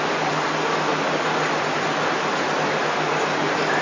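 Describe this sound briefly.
Steady rushing, water-like hiss with a low steady hum underneath, typical of a running reef aquarium's circulation pump and moving water.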